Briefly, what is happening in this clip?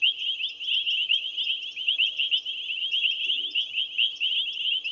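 Dense night chorus of insects, mostly crickets, a continuous high-pitched rapid trilling.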